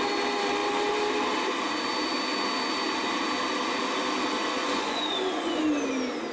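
Vacuum former's vacuum motor running with a steady whine while it draws a heated plastic sheet down over the mould. It is switched off about four and a half seconds in and winds down, its whine falling in pitch.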